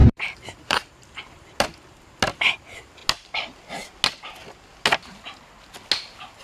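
About seven sharp chopping strikes, a blade cutting into bamboo against a stone, irregularly spaced roughly one a second. The tail of a loud intro sound ends just at the start.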